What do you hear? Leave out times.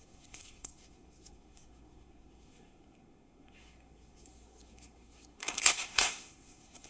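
Plastic packaging crinkling and being torn open.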